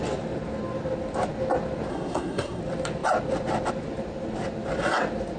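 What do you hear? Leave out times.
A kitchen knife cutting the rind off an orange.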